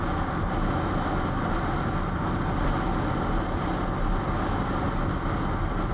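Steady wind rush and road noise on a camera riding along on a moving vehicle, with a low rumble underneath and no change in pace.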